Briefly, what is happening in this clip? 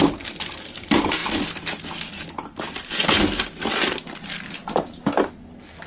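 Plastic packaging crinkling and rustling under the hands as a parcel is unwrapped, in irregular bursts with sharp crackles.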